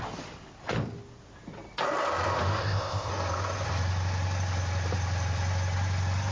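A car door shuts with a thump, then about a second later a car engine starts and runs steadily at idle. The engine sound stops abruptly near the end.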